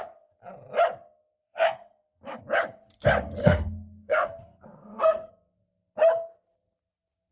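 A corgi barks about a dozen short, sharp times, roughly one every half second, and stops about six seconds in. About three seconds in, a low drum boom rings under the barks for about a second.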